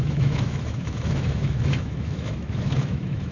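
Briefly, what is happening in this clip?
Engine drone and road rumble heard from inside a moving vehicle: a steady low rumble with a few faint knocks or rattles from bumps in the road.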